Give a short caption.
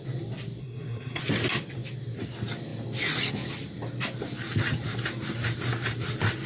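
Wooden rolling pin rolling out paratha dough on a floured sheet: soft rubbing with a few sharp knocks, over a steady low hum.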